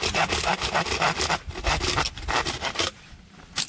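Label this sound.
hand saw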